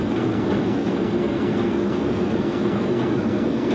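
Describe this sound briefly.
Two Woodway Curve non-motorised treadmills with runners on them, their slatted belts making a steady clatter that grows slightly louder.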